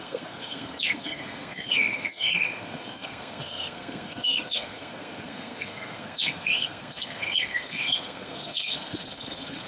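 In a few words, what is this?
bird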